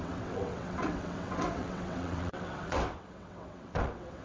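Cleaver chopping jerk chicken on a chopping block: four sharp, heavy chops about half a second to a second apart, starting about two and a half seconds in. Before them there is a steady background hum.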